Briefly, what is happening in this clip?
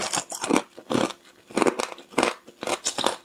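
Hard clear ice being bitten and chewed, close to the microphone: a dense run of sharp, crackling crunches as pieces break off and are crushed between the teeth.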